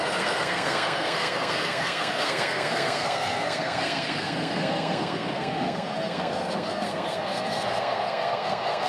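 Jet engines of an Air India Express Boeing 737 running at power on the runway, a loud, steady rush of noise that holds even without rising or falling.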